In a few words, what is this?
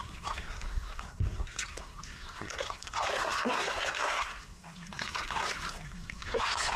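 water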